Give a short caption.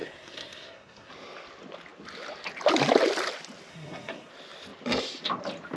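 Water splashing and sloshing at the side of a small aluminium boat as a hooked rainbow trout is played in close.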